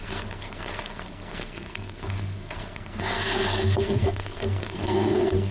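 Rustling and rubbing of a thick paper site plan being handled and put up on a board, with scattered light taps and clicks and two louder stretches of rustling in the second half, over a steady low electrical hum.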